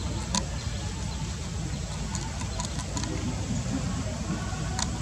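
Steady low outdoor background noise with two sharp clicks, one about half a second in and one near the end, and a few fainter clicks between them.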